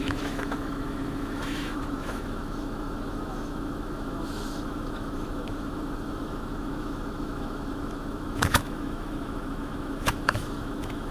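Mercedes-Benz Citaro G articulated bus engine idling steadily at a stop, with a held hum. Two pairs of sharp clicks come near the end of the idle.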